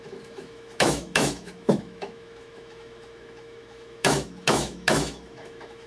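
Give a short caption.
Chisel being struck again and again to chop a mortise in a block of wood. The blows are sharp and come in short groups.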